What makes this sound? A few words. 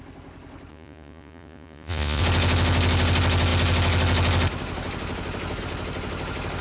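boat engine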